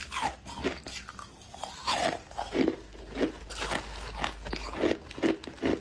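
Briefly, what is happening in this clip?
Shaved, refrozen ice being bitten and chewed.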